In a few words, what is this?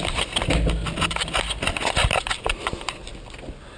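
camera handling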